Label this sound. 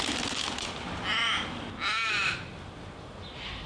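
crow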